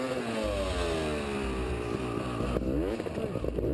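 Off-road motorcycle engine revving up and down as the bike is ridden and heaved up a steep, rocky bank, the pitch rising and falling several times under load.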